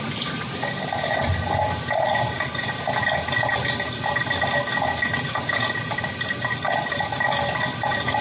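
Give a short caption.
Water running from a bathroom tap into the sink, with irregular splashing as handfuls of water are scooped up and rinsed over the face to wash off a cleansing cream.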